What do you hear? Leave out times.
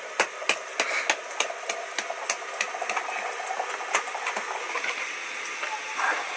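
Bread dough being kneaded and slapped by hand in a metal bowl.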